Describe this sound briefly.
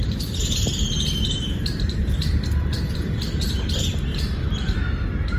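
Small birds chirping and calling in short scattered notes over a low steady rumble.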